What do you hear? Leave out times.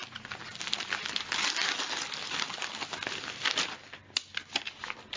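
A padded paper mailer being torn open and its crinkly lining and plastic wrapping handled.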